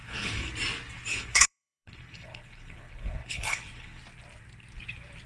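Macaroni in tomato sauce simmering and bubbling in a metal pan while a spoon stirs it, with a sharp click just before a brief cut-out of all sound about one and a half seconds in.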